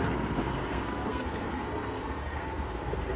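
Steady outdoor background noise: a low rumble under a soft hiss, with no single clear source. The rumble gets louder near the end.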